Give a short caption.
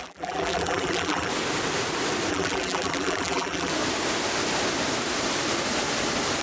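Waterfall pouring over rock into a pool.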